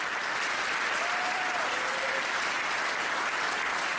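Audience applauding, a dense, steady clatter of many hands clapping that starts suddenly just before and holds at full strength.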